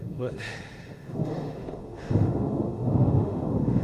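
A low, rough rumble that starts about one and a half seconds in and gets louder about two seconds in.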